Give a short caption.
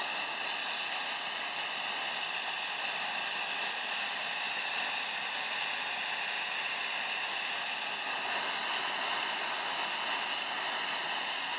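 Homemade turbocharger jet engine running steadily: a loud, even rushing roar with a steady high whine over it.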